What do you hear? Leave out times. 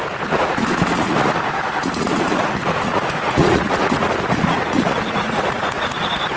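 Sustained small-arms fire with blank rounds, many rifles and guns shooting at once, so the shots crackle continuously and overlap with no pause.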